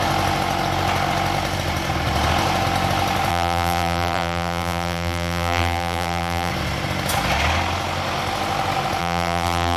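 John Deere 6010 tractor's diesel engine running steadily in a steady high whine. Its low note shifts briefly a few times as the load changes.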